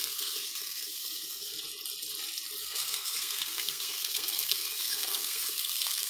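Pomfret slices shallow-frying in oil on a cast-iron tawa: a steady sizzle with small crackles.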